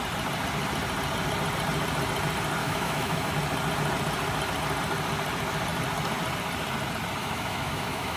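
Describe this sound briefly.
Homemade magnet-engine rig driven by a 12 V DC electric motor, running steadily with a mechanical whir from its spinning wheels and crankshafts.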